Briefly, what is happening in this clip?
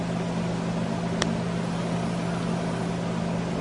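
Steady low electrical hum with a faint hiss above it, unchanging throughout.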